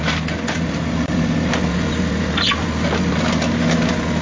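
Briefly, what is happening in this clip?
Compact tracked excavator's diesel engine running steadily under load while its bucket scrapes and digs through muck and debris.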